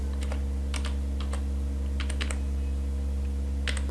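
Computer keyboard typing: a handful of faint, scattered keystrokes over a steady low electrical hum.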